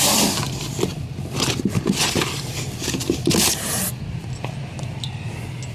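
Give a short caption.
Comics and a cardboard shipping box being handled.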